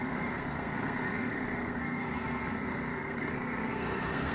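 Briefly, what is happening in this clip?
Off-road vehicle engines running steadily while riding a rough dirt track, with a sport quad bike (ATV) just ahead; the engine note holds an even pitch with small rises and falls.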